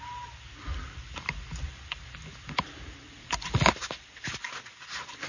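Handling noise: scattered light clicks and taps at uneven intervals, with a cluster of louder knocks about three and a half seconds in and a brief faint tone near the start.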